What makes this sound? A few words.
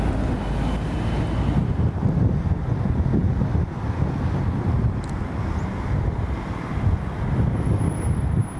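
bus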